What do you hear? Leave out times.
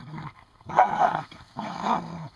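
Australian Shepherd and Border Collie play-fighting, growling.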